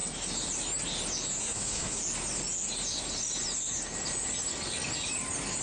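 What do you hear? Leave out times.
A large flock of birds in a tree calling all at once: a dense, unbroken chorus of many overlapping high, quick chirps and sweeping calls.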